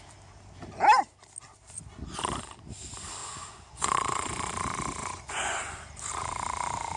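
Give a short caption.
Doberman barking at its owner in play.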